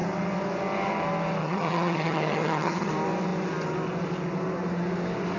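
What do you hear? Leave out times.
Several FAC1600-class autocross cars racing on a dirt oval, their engines revving up and down, overlapping as they lap, over a constant low engine drone.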